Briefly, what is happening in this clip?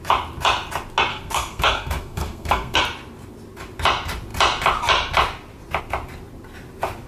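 Kitchen knife mincing garlic on a cutting board.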